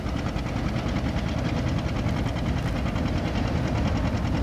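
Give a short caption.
John Deere 720 diesel's two-cylinder engine running hard with an even firing beat as it pulls the weight sled, with the rumble of a freight train passing behind.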